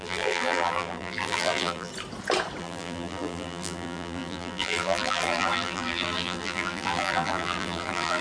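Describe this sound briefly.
Water poured from a jug and splashing into water, in about five separate pours: cold water being tipped into the cooling bath around the copper condenser coil of a home-made pressure-cooker still.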